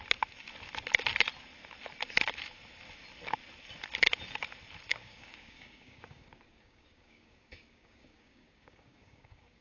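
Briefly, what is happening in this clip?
Thunderstorm wind gusting hard with rain, with repeated sharp snaps and knocks from a flapping fabric shade sail and loose objects.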